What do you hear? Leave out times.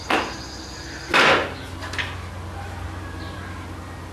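About seven sharp knocks and clacks of a circular saw's depth adjustment being set and the saw being handled on the workbench.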